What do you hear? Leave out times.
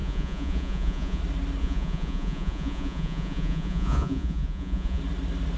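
1992 Chevrolet Camaro RS running through a Flowmaster exhaust, idling steadily.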